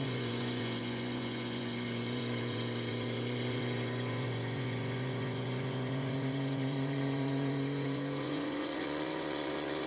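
Fire-sport portable fire pump engine held at steady high revs, driving water through the hose lines to the nozzles. Its pitch steps up slightly about eight and a half seconds in.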